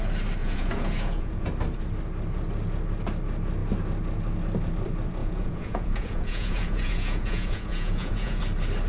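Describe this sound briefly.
Crab workboat's engine running steadily, with scraping, clicking and rattling from crabs and wire crab pots being handled on deck; the scraping and hiss come and go.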